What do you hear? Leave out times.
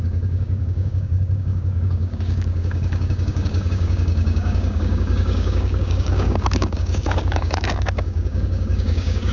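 Can-Am 6x6 ATV's V-twin engine running at a steady speed, a deep even hum that holds unchanged throughout.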